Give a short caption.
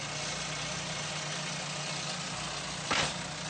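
A JCB backhoe loader's diesel engine running under load, its pitch rising and falling several times as the front loader bucket pushes dirt and stones.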